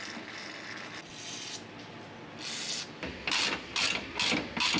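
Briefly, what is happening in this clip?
Hand socket ratchet being worked on the leaf-spring bolts.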